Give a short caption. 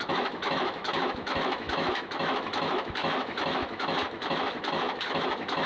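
Ruston Hornsby-type single-cylinder horizontal stationary diesel engine running with a steady, rhythmic mechanical clatter.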